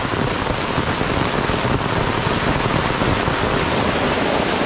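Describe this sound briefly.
Heavy rain pouring steadily.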